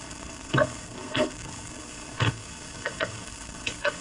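Small plastic clicks and taps from handling a hinged plastic Play-Doh popsicle mould as it is pressed and opened: about seven short, irregular clicks over near silence, the loudest about halfway through.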